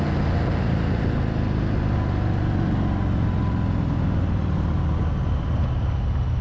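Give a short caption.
2018 Harley-Davidson Fat Bob's V-twin engine running steadily while under way, with a steady rush of wind noise on the handlebar-mounted camera's microphone.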